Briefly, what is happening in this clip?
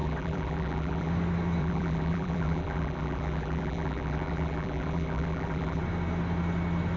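KiHa 261 series diesel railcar idling while standing at the platform.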